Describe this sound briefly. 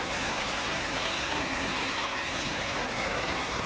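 Great Western Railway Class 800 intercity express train passing through a station at speed.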